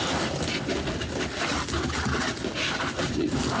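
Rustling and scraping of packing material: foam end blocks and a plastic bag being handled and pulled against a cardboard box, with small scattered clicks and knocks.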